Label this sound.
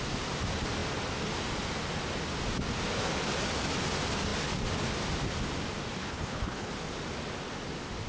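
wind and rain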